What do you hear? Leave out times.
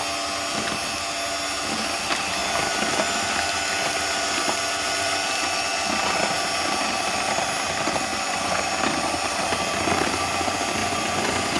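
Electric hand mixer running steadily, its beaters whisking eggs, sugar and cooking oil in a bowl.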